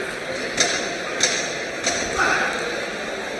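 Boxing gloves landing punches in an exchange: a few short, sharp slaps over the murmur of a crowd in a hall, with some voices shouting from ringside.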